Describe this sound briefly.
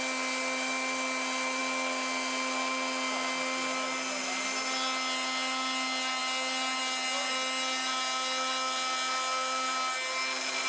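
CNC milling machine's end mill cutting into an aluminium block: a steady, many-toned whine from the spindle with a harsh cutting noise over it.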